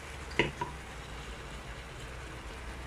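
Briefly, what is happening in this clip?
Wooden spoon stirring minced meat and onion frying in oil in a non-stick pan.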